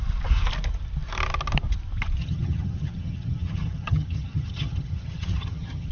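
Rope being hauled in by hand on a bamboo raft, rubbing and knocking against the bamboo poles in scattered short knocks, over a steady low rumble of water and wind.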